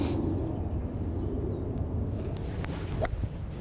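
A golf club striking the ball in a full swing, a short sharp click late on, over a steady outdoor wind haze.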